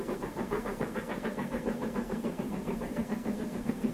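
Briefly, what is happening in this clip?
Narrow-gauge steam locomotive chuffing in a fast, even rhythm of exhaust beats with steam hiss as it hauls a passenger train past.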